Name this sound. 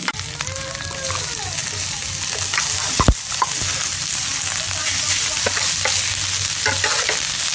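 frying food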